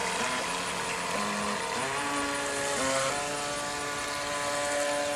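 Electric motor of a battery-powered remote-controlled toy speedboat whining as it runs out across the water. Its pitch steps up twice around the middle, then holds steady.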